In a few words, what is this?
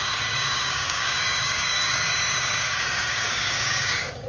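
RC excavator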